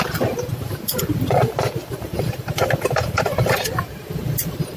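Scattered small clicks and taps of a screwdriver and loose screws against an Acer 4710-series laptop's plastic bottom case. The sharpest clicks come between about one and two seconds in.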